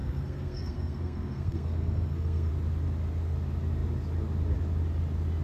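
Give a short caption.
Steady low rumble with an even background hiss.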